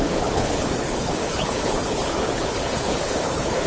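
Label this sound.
wind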